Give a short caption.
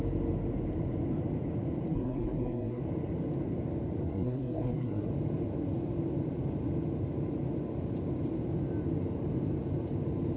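Steady cabin noise of a Ryanair Boeing 737 jet airliner in flight, heard inside the cabin at a window seat: an even engine and airflow rumble with a faint steady hum running through it.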